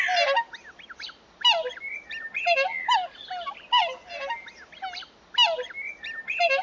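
Swan calls: a string of short, pitched calls, some sliding in pitch, coming a little more often than once a second.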